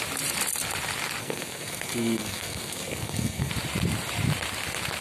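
Cast net being dragged and gathered on grass: scattered light clicks and ticks from its weighted edge, with rustling of the wet mesh.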